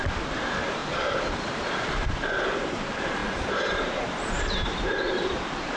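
Rock climber breathing hard in regular, repeated breaths close to a helmet-mounted microphone, with a few low knocks from contact with the rock or gear.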